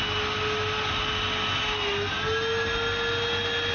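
Small electric vacuum pump running with a steady, high whine, a bit noisy, drawing the air out of a vacuum storage bag. Its pitch dips briefly about one and a half seconds in, then settles a little higher.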